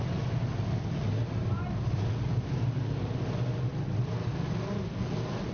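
Many demolition derby cars' engines running and revving together, loud, with a steady low drone.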